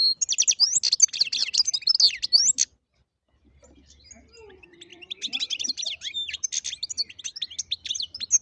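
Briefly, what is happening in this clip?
European goldfinch singing.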